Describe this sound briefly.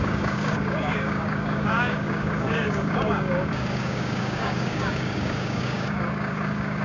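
An engine running steadily, a low even drone.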